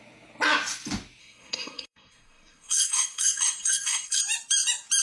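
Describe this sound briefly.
Small dogs, a chihuahua and a Yorkshire terrier puppy, barking.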